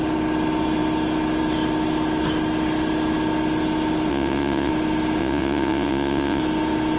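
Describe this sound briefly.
Power drill running steadily as a Rescue Bit cuts out a broken cobalt drill bit lodged in a snapped grade 8 bolt.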